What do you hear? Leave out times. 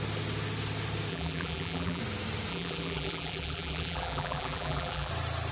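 Firewood processor's Kohler gasoline engine running steadily.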